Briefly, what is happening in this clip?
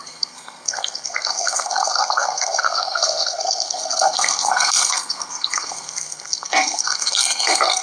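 Thick chana masala gravy bubbling and popping as it simmers in a pan, a continuous fine crackle of small bursting bubbles.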